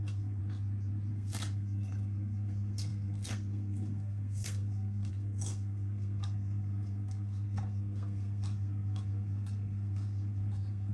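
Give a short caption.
A person biting and chewing raw green eggplant: sharp crisp clicks and crunches scattered throughout, several louder ones standing out. Underneath is a steady low electrical hum, which is the loudest sound.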